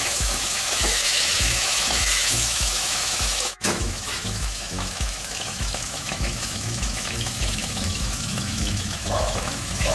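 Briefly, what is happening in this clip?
Whole turmeric-coated fish frying in hot oil in an aluminium kadai, a steady sizzle, with a metal spatula moving in the pan.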